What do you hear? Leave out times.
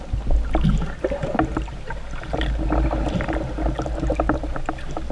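Muffled underwater sound picked up through a camera's waterproof housing: a constant low water rumble with scattered sharp clicks and knocks.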